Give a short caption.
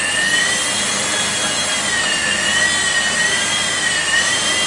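Blade mSR micro RC helicopter in flight: a high whine from its electric motor and spinning rotor, its pitch wavering up and down as the throttle is worked.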